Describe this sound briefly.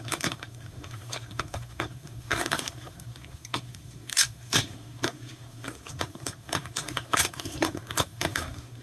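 Plastic Dino Cube puzzle being turned quickly by hand: its corner pieces click and clack irregularly as they twist.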